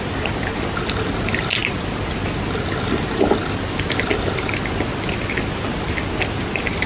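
Close-miked mouth sounds of someone eating a soft cinnamon roll topped with chocolate chips: quiet wet chewing clicks and smacks, with one sharper click about one and a half seconds in and a short low mouth sound a little later.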